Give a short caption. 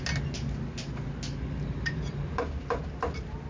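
Meat cleaver chopping roast pork and duck on a thick wooden chopping block.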